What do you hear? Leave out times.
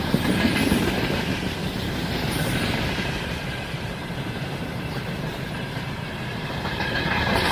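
Freight train wagons (hopper, gondola and tank cars) rolling past, wheels clattering over the rail joints with a rumble and rattle.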